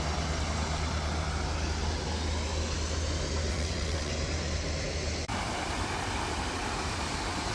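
Steady outdoor background noise: a low rumble under a broad hiss, changing abruptly about five and a half seconds in.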